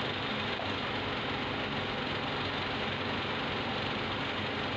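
Ventilation fan running: a steady drone with a low hum, and a light click about a second in.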